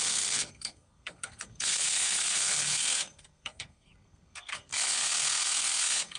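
Power wrench spinning U-bolt nuts up onto a truck's rear leaf-spring lift block in three runs of about a second or more each, snugging them down to hold the axle in place. A few light metallic clicks come between the runs.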